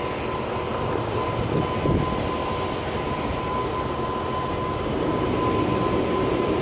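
Steady engine rumble of vehicles with a thin steady whine, growing a little louder about two-thirds of the way through as a pickup truck draws near.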